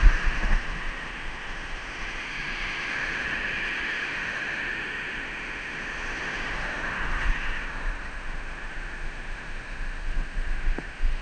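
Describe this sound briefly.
Wind buffeting the microphone of a camera on a moving bicycle, mixed with road traffic noise.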